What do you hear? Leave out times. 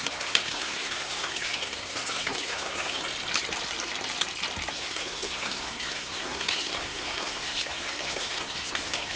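Steady rushing of running water. Occasional light clicks of chopsticks against a steel bowl sound over it.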